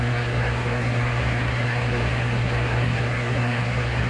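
Steady low hum over a constant hiss, unchanging throughout, with no distinct clicks or knocks: background room noise.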